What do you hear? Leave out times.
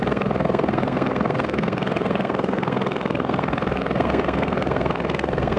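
A helicopter in flight, with a steady rotor and engine drone.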